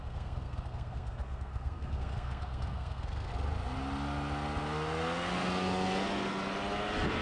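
Snowmobile engine idling with a low rumble, then from about three and a half seconds in revving up as the sled accelerates away, its pitch climbing steadily.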